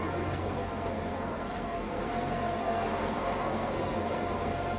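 A train standing at the station with its equipment running: a steady low hum with a faint, steady whine on top.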